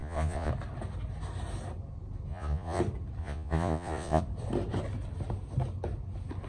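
Cardboard box being opened and handled: scattered light scrapes and rustles as the lid and folded cardboard flaps slide and bend.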